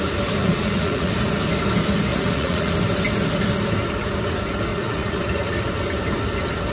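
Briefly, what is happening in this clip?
Mansfield toilet tank refilling through its fill valve: a steady hiss of water running into the tank.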